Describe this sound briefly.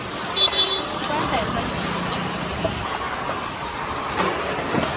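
Pav buns toasting in butter in a frying pan, with a metal knife clicking and scraping against the pan, over road traffic and background voices.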